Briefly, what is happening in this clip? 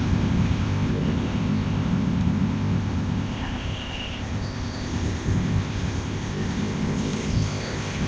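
Steady engine and road noise of a vehicle driving through city traffic, heard from on board, with a constant low engine hum.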